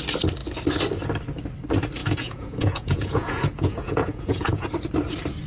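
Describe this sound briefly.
Half sheet of A4 paper handled and folded by hand: irregular rustling and crinkling as it is creased, with a few louder sharp crackles.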